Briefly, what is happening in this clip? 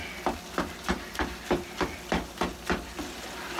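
Ground beef frying in a skillet, sizzling.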